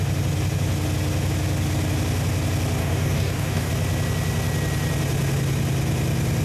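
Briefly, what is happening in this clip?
A 1994 Camaro Z28's LT1 5.7-litre (350 ci) V8, with about 150,000 miles on it, idling steadily.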